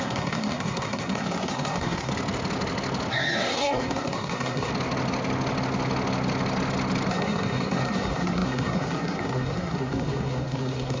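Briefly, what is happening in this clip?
Meter-gauge diesel locomotive running steadily under load as it hauls a passenger train, its engine drone growing louder as it draws nearer.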